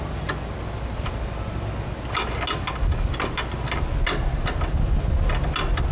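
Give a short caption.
Plastic wiring connector being handled and fitted at a car horn.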